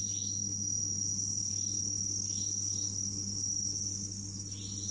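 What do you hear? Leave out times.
Crickets singing: a steady high-pitched trill.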